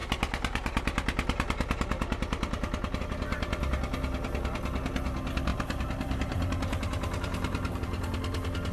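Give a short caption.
Vintage tractor engine running with a fast, even chug.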